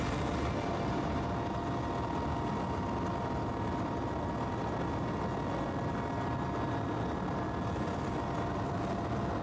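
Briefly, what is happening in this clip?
Steady engine drone of an aircraft heard from inside the cabin, with fixed whining tones over a dense rush of noise.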